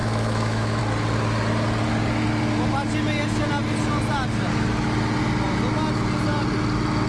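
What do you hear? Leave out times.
Bizon combine harvester's diesel engine running steadily at working speed, heard close up over the open engine bay. The engine is labouring under a heavy crop of rye.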